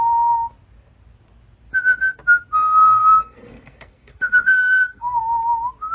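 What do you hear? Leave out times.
A person whistling a tune by mouth: short phrases of held and sliding notes, with pauses between phrases.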